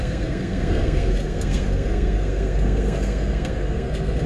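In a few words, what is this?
knocking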